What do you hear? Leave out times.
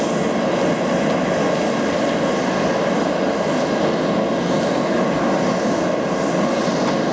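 F/A-18F Super Hornet jet engines (twin General Electric F414 turbofans) running on the flight line: a steady rush with a high whine.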